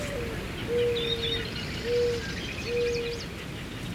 Wharton State Forest, NJ, USA - Penn Swamp Dawn
Two brief, joined recordings of a single dawnchorus at Penn Swamp located deep off the beaten track in Wharton State Forest. (Fostex FR2-LE; AT3032)
1 May, 05:30